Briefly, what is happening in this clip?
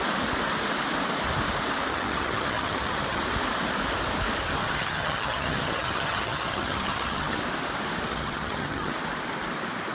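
Shallow mountain creek rushing over rocks.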